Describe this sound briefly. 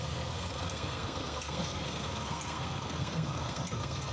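Sonalika DI 35 tractor's diesel engine running steadily under load as it pulls a loaded trailer through mud, with a continuous clatter.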